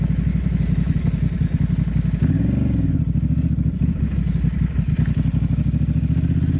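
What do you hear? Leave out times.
Honda Transalp XL750's parallel-twin engine running under way on a dirt trail, its pitch rising and falling again and again as the throttle opens and closes.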